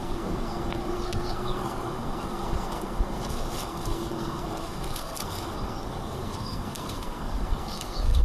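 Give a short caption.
Outdoor ambience.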